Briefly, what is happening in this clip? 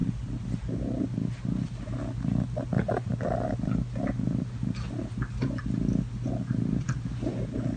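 Orange tabby kitten purring steadily while being stroked.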